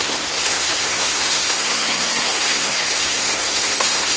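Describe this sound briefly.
Small mountain waterfall splashing steadily down a rock face, close up.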